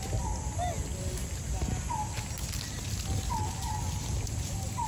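Short animal calls, each a brief curved chirp, repeated about six times at irregular intervals over a low steady background rumble.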